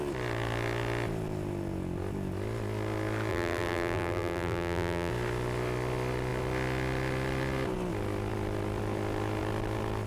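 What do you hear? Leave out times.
Motorcycle engine running under way, loud and steady. Its pitch steps down and climbs again several times, as at gear changes and throttle changes.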